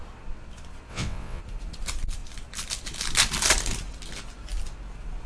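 The plastic-foil wrapper of a Panini Prizm football hobby pack being torn open and crinkled by hand, with a few sharp clicks first and a dense run of crackling about two to four seconds in. A steady low rumble sits underneath.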